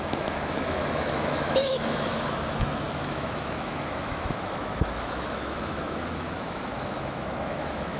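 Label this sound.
excavator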